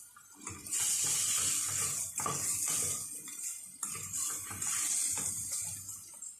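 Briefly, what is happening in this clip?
Chicken pieces sizzling in a hot stainless steel pot while a spatula stirs and scrapes them, with knocks against the pot. The sizzle comes in two loud spells.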